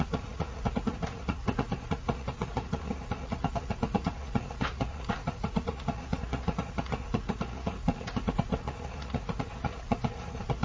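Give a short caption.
Thick sweet and sour sauce with pork simmering in a frying pan, bubbling with rapid, irregular pops over a steady low hum.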